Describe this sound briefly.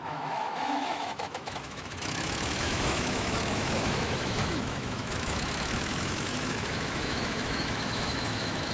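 Road roller's diesel engine starting up and running loudly.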